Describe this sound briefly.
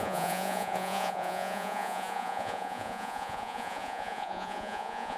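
Nissan Silvia S14 drift car's engine revving hard and changing pitch as it slides.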